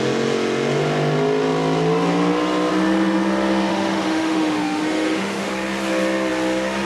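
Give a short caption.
Two-wheel-drive pulling truck's engine at full throttle hauling a pulling sled.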